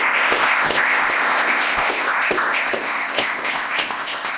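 Audience applauding at the end of a speech, a dense steady patter of many hands that slowly weakens and stops near the end.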